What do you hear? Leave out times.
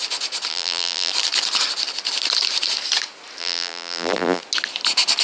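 Coloured pencil scribbling rapidly back and forth on paper while shading in a drawing, a fine scratchy rubbing.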